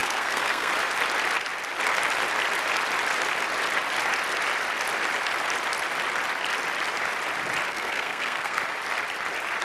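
Audience applauding: dense, steady clapping from a large crowd of listeners.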